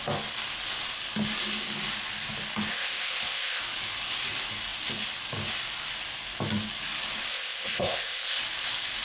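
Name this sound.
frying pan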